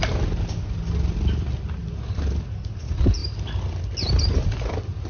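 Small aviary finches and canaries feeding from a wooden seed tray: scattered sharp pecking taps and rustling in the seed, with a couple of brief high chirps about four and a half seconds in, over a low steady rumble.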